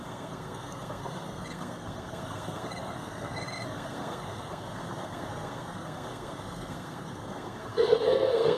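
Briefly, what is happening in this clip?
Steady wash of noise from a motor yacht under way: engine hum mixed with water rushing along the hull.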